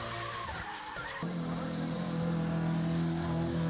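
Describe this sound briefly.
Classic cars driven hard up a tarmac hill-climb, one after another, engines revving up and down through the gears with tyres squealing as they slide through the bend.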